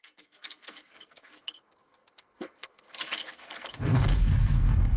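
Burning charcoal in a chimney starter and barbecue, crackling and popping with sparks. About four seconds in, a loud low rushing roar of flame sets in.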